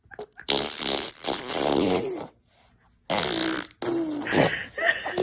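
Baby blowing raspberries, buzzing its lips in several bursts. The longest comes about half a second in and lasts almost two seconds, then three shorter ones follow with bits of the baby's voice mixed in.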